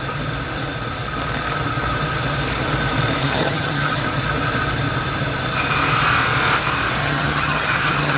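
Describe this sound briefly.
An electric polishing motor runs steadily with a cloth buffing wheel.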